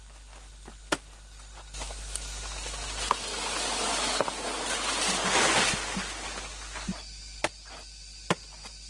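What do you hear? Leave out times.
Machete chopping into a soft, fleshy plant stem.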